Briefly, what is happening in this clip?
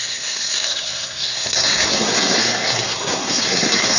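Motorised TrackMaster Ashima toy engine running along plastic track, its small motor whirring and wheels rattling.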